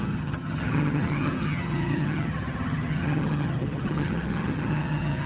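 Honda motorcycle engine running as the bike rides off at low speed, its pitch shifting a little.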